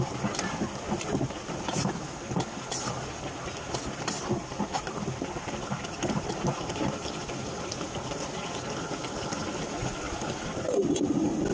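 Wooden spatula stirring squash and string beans in a simmering aluminum pot: light scattered taps and scrapes against the pot over a low bubbling. Near the end the aluminum lid is set on the pot with a short clatter.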